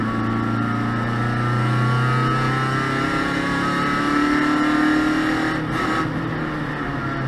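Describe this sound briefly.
Race car engine heard from inside the cockpit, driven hard around a circuit: the revs climb steadily and drop back several times, as on gear changes and lifts for corners.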